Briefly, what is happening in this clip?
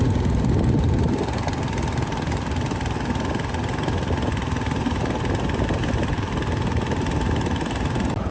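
Small boat's engine running steadily as the boat moves across open water, with wind buffeting the microphone. The sound changes abruptly several times.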